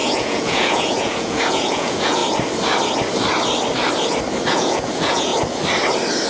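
Shop vac running, its wide plastic nozzle drawn over a carpeted car floor mat in quick repeated strokes, the rush of air changing with each stroke as it sucks up debris.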